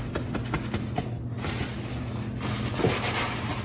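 Paper towels dabbing and rubbing over the skin of a raw turkey breast to dry it: a soft rustling with faint scattered taps, and one short knock about three seconds in.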